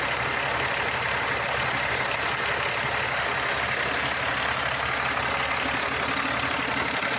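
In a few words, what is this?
diesel engine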